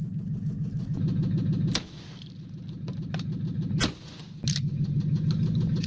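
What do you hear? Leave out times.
Vehicle engine running hard, straining to yank a locked car trunk open, with several sharp knocks and a few sudden drops in level.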